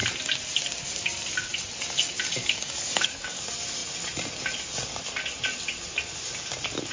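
Battered pork strips deep-frying in oil in a wok: a steady sizzle with many small pops and crackles.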